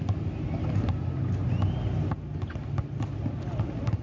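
Outdoor basketball court ambience: a low rumble and distant voices, with irregular sharp knocks of a basketball bouncing on the concrete court and a short squeak about one and a half seconds in.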